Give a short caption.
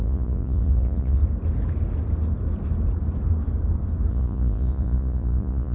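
A steady, loud low rumble, uneven in strength, with a fainter hiss above it.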